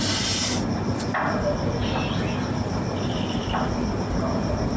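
Pen scratching on paper while drawing: a short scratchy stroke at the start, then a few fainter strokes. A faint, steady high-pitched tone runs underneath.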